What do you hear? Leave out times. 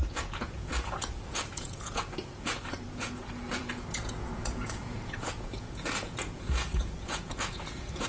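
Close-miked chewing of crunchy raw salad of red cabbage and iceberg lettuce: a stream of irregular crisp crunches, a couple of them louder than the rest.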